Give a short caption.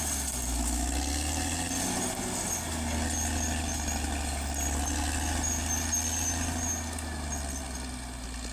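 Caterpillar D6R XL bulldozer's diesel engine running steadily under load.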